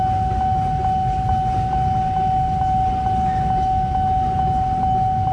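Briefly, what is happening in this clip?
Railway level-crossing alarm sounding one steady tone without a break, over the low rumble of a container freight train's wagons rolling past.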